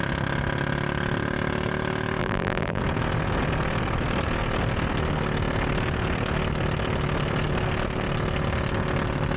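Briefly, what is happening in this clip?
Go-kart engine running hard close to the microphone. Its pitch rises and falls gently as the kart is driven through a lap.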